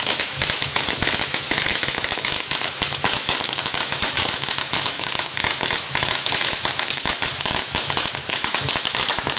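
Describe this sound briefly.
Long strings of Chinese firecrackers going off in a continuous, dense crackle of rapid bangs, without a break.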